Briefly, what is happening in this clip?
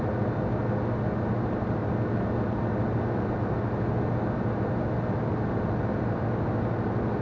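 Robin CDI light aircraft's diesel engine and propeller running steadily at cruise power, a loud, unchanging drone heard inside the cockpit.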